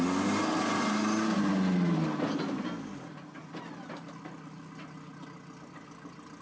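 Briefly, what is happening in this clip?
Truck engines working in snow.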